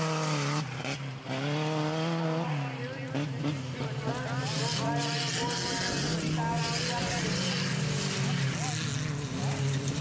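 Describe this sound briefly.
Small pickup-truck race engines revving hard, their pitch rising and falling over and over as the trucks accelerate and slow around a dirt track.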